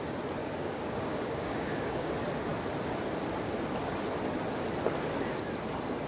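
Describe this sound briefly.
Running water, a steady even rushing like a stream or small waterfall.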